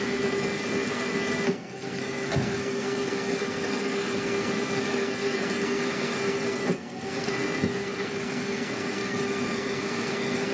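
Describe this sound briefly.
A cricket bowling machine's spinning wheels whir steadily with a constant hum.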